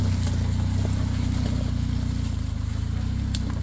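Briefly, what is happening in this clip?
Off-road vehicle engine running at fairly steady, low revs, with a few scattered knocks and rattles over it.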